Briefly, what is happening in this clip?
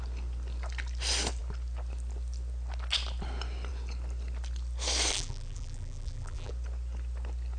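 Close-miked eating of jjajangmyeon (black bean sauce noodles) with chopsticks.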